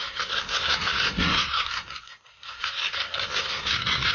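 Butter paper lining a tray crinkling and rustling as the tray is tapped and jiggled to level a semolina mixture, in two stretches with a short pause a little past two seconds in.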